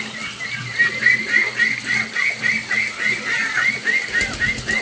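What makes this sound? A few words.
bird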